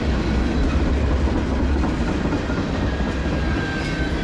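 Tank cars of a long freight train rolling past close by: a steady rumble of steel wheels on the rails, with a faint high ringing tone from about three seconds in.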